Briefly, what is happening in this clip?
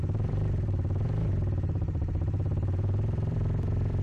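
Bajaj Dominar 250's single-cylinder engine and exhaust running steadily, a loud, deep exhaust note.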